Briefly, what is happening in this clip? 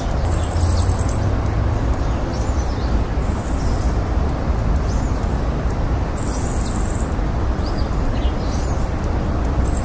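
Tropical forest ambience.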